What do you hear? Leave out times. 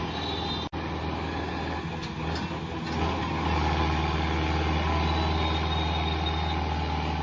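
Diesel tractor engines pulling against each other in a tractor tug-of-war: a throbbing run.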